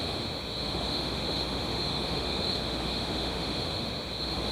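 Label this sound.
cricket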